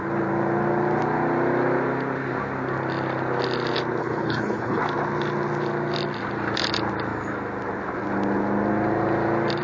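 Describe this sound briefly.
Subaru WRX's turbocharged flat-four engine heard from inside the cabin while driving, its revs rising and falling over and over through the bends, over steady tyre and road noise with scattered light clicks.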